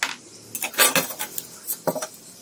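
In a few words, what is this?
metal clinking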